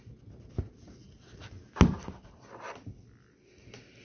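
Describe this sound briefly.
Handling noise from hands moving things on a tabletop: about four sharp taps and knocks with faint rustling between them.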